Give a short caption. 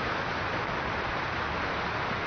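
Steady seaside ambience of gentle surf washing on a shallow shore, mixed with a light breeze, heard as an even hiss with no distinct breaks.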